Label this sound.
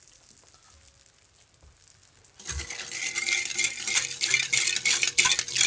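whisk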